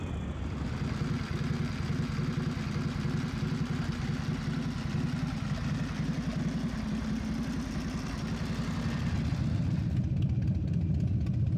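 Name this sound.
motorcycle engine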